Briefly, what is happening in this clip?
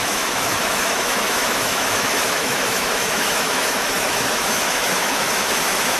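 Rushing water of river rapids, a steady even noise that does not change, with a thin steady high tone above it.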